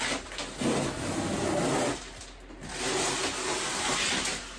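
A cardboard shipping box being opened by hand: packing tape ripped off and the flaps pulled open. There are two long tearing noises, the first about half a second in and the second past the middle, with sharp knocks on the cardboard near the start and near the end.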